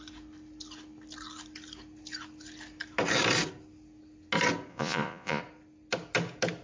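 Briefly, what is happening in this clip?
Frost being scraped off the inside wall of a freezer with a small scraper: quick rasping strokes in runs of several.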